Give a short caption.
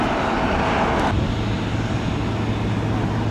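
Cars passing on the road, their tyre rush swelling and fading.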